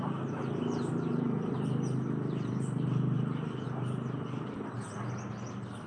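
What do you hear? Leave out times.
Many caged songbirds chirping and twittering: a steady scatter of short, high, falling chirps from several birds at once.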